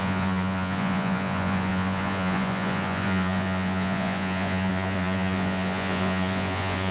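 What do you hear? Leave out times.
Kubota rice combine harvester running steadily as it cuts and threshes rice: a constant diesel engine drone with a steady low hum.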